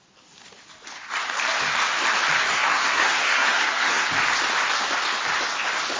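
Audience applauding. The clapping starts about a second in, holds steady, and begins to fade near the end.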